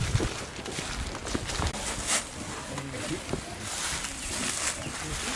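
Footsteps of a group of people walking, irregular steps and scuffs, with faint voices chatting in the background.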